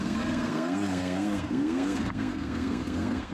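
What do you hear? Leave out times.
Enduro dirt bike engine running and revving on the trail, its pitch rising and falling as the throttle is worked.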